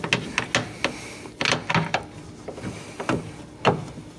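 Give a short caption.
A dozen or so irregular light clicks and taps of hard plastic: a turn-signal bulb socket being worked toward its hole in the headlight housing, knocking against the housing and inner fender liner in a tight space.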